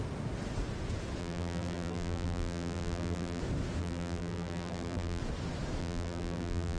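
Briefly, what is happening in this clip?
Loud, steady rush of whitewater rapids churning around a kayak, heard close up from the paddler's helmet.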